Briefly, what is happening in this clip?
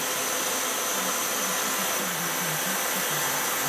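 Steady machinery whir and hiss with a faint high whine, the running noise of a machine shop or a powered-up CNC lathe. The level shifts abruptly a few times.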